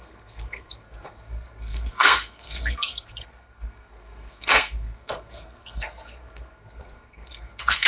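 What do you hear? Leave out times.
Crab shells cracking as the backs are popped off live crabs.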